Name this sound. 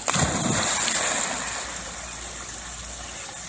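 dog splash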